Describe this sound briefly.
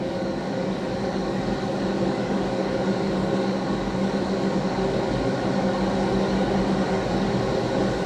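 Automatic car wash machinery running, a steady mechanical hum with a high whine, heard muffled from inside a parked car.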